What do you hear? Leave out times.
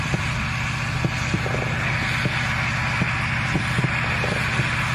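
Diesel engine of a Strela-10's MT-LB tracked chassis running steadily, a low even hum with faint intermittent clicks.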